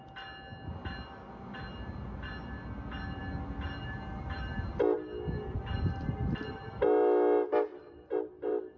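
A locomotive bell strikes about one and a half times a second over the rumble of a train. The train's horn cuts in with a short blast just before the middle, then a longer, louder blast, followed by a couple of quick short toots.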